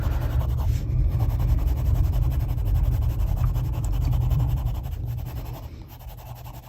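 Grass-green coloured pencil rubbing and scratching on paper as it colours in an area, fading out about five and a half seconds in, over a steady low hum.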